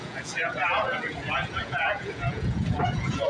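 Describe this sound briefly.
Indistinct voices talking.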